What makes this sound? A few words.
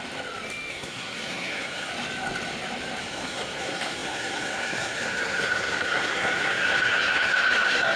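toy train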